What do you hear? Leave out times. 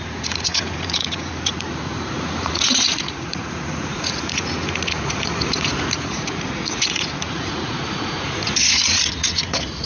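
Small die-cast toy truck being handled: its wheels rattling and scraping as it is rolled.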